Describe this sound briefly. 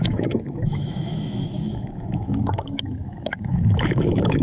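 A scuba diver breathing underwater through a regulator.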